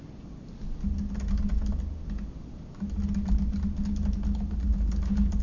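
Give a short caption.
Typing on a laptop keyboard: a run of light, irregular key clicks with short pauses, over a low steady hum.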